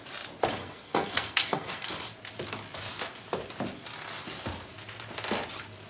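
Footsteps on a wooden parquet floor, a woman's heeled shoes among them: a run of sharp, uneven knocks at about two a second.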